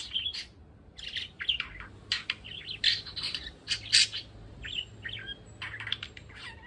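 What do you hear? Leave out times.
Young male budgerigar warbling: a rapid, near-continuous string of short chirps, clicks and chattering notes, with a few brief pauses.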